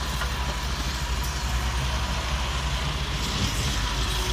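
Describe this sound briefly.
Volvo EW145B wheeled excavator's diesel engine running steadily under load as it digs, with occasional knocks of the bucket against rock.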